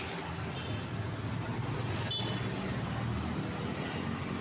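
Street traffic: motorcycles and cars passing, a steady low engine rumble that swells about two seconds in. At its peak there is one brief, sharp, high-pitched toot or ring.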